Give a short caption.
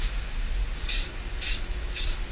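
Aerosol spray-paint can spraying a motorcycle fairing in short bursts of hiss, about seven in all.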